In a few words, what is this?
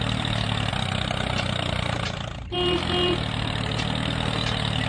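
vehicle engine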